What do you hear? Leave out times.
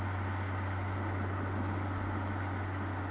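Mercedes-Benz E-Class Coupé driving at speed: a steady low engine hum over road and tyre noise.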